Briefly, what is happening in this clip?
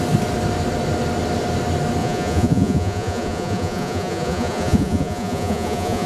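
KONE traction elevator car travelling in its shaft: a steady low hum with a constant mid-pitched whine, and a few light knocks along the way.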